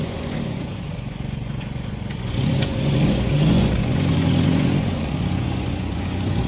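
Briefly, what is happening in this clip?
Off-road 4x4 engine revving under load up a steep climb.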